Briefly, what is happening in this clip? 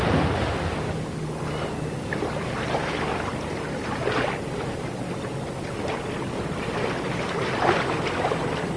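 Water rushing and splashing around a boat under way on a lake, with a faint low hum underneath.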